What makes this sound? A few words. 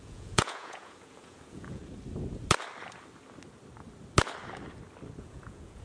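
pistol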